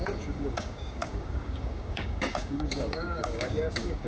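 Chess pieces being set down on the board and chess clock buttons being pressed in a fast game: about six sharp clicks over four seconds, irregularly spaced.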